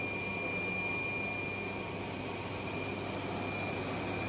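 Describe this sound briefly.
Haas TL-1 CNC lathe spindle spinning up.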